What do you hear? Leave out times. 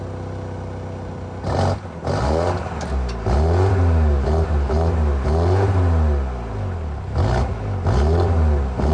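BMW engine heard at the exhaust tips.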